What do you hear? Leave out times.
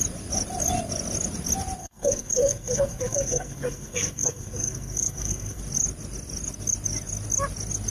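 Crickets or similar insects chirping.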